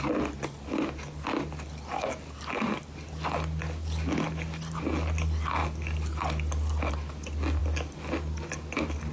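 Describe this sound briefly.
Biting and chewing dry white clay: a steady run of crisp crunches as pieces are bitten off a thin slab and chewed.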